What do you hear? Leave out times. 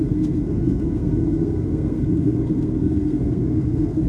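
Boeing 737-800 cabin noise on the approach: the steady low rumble of airflow and the CFM56-7B engines, with a faint steady high tone above it.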